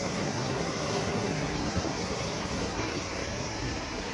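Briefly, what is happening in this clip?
Ocean surf washing steadily against the shore, with wind gusting on the microphone now and then.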